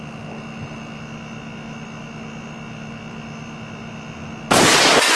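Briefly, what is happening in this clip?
Fire-extinguisher-tank air cannon with a solenoid valve firing a shotgun load of .177 steel BBs.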